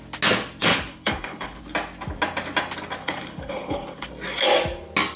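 Irregular metallic clicks, knocks and scrapes of a socket wrench working the mounting bolts of a washing machine's drive motor. The loudest knock comes about four and a half seconds in.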